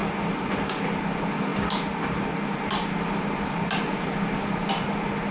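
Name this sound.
clicking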